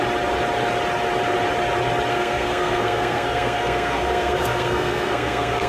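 A steady whirring hum of a running room appliance, with a constant high whine over a hiss, and a few light clicks in the second half.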